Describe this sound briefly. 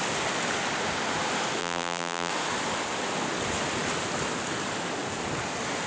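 Black Sea surf washing over boulders and pebbles.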